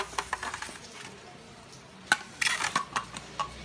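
Plastic motorcycle mirrors being handled: light clicks and clacks as they are lifted out of styrofoam packing and set down on a tile floor. There is a sharper knock a little past halfway, then a short run of clatter.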